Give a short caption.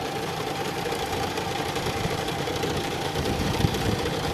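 Motor cruiser's inboard engine running steadily at low speed as the boat passes close by, with a steady high whine underneath.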